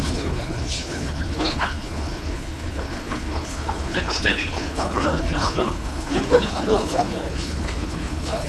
Pearse Station, Dublin, Co. Dublin, Irland - Dart
Waiting for the night's "Dart" train out to Dalkey to arrive. The sound of machines in motion is beautiful.